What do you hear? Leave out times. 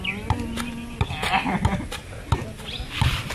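A football being juggled on grass.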